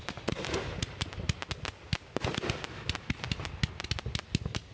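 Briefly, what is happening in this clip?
Consumer aerial fireworks going off close by: a rapid, uneven run of launches, bangs and crackles from shells bursting overhead.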